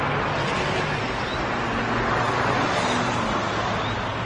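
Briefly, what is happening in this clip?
Street traffic.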